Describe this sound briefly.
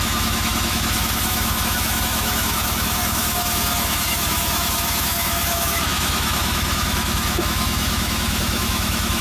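Vertical band sawmill running steadily while it rips albasia boards into rafter battens.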